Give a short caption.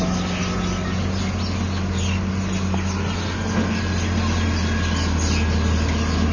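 Diesel tractor engines running steadily.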